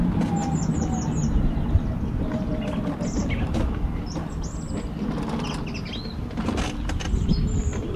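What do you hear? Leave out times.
Electric scooter motor whining at a steady pitch while riding, with wind rumbling on the microphone and birds chirping throughout.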